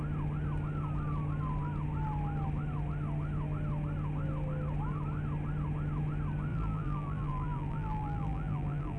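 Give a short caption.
Emergency vehicle sirens running two tones at once.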